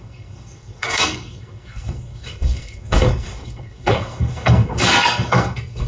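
Kitchen cabinet doors and drawers being opened and shut: a sharp click about half a second in, then several knocks and clunks.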